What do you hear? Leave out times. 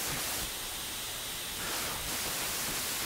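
Loud, steady static hiss filling the whole sound, its upper part dulling briefly several times. This is noise on the audio feed, not a sound in the room.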